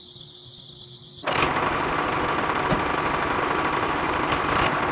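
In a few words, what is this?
rooster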